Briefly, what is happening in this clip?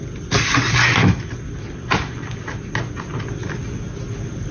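Light plastic knocks, clicks and scraping as a Dyson V11 High Torque cleaner head's brush bar is slid into its housing and its plastic end cap is fitted and pressed and turned into place.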